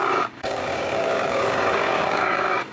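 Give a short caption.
A power tool working wood, in a run of short stretches that start and stop abruptly.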